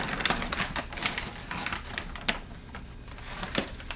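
Wrapping paper and a cardboard gift box being handled and torn open, with irregular sharp paper crackles and rustling.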